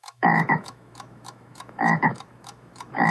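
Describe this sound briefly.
Frog croaking: four short croaks.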